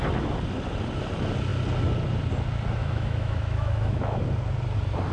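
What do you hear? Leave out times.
Yamaha Sniper 150 single-cylinder motorcycle engine running steadily while riding, with road noise.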